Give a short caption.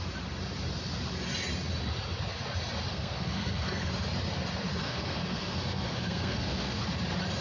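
Freight train of gondola coal cars rolling past at close range: a steady rumble of steel wheels on the rails.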